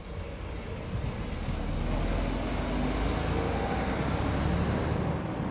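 A large touring coach driving past at close range and pulling away, its engine rumble and tyre noise swelling over the first couple of seconds, holding, then easing off near the end.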